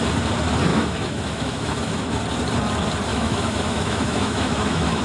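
High-powered drag race car engines running loudly at the starting line, a dense, steady low rumble.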